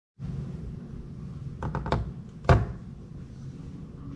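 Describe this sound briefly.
Stainless steel pot being set down and shifted on a gas stove's metal grates: a few separate metallic knocks and clatters.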